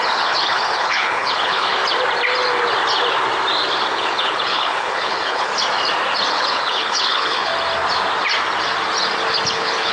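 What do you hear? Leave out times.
Small birds chirping: many quick, high chirps in close succession, over a steady rushing background noise.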